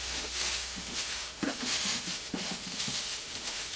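Clear plastic wrapping bag crinkling and rustling as it is worked off a hard-sided suitcase, with a couple of faint knocks from handling the case.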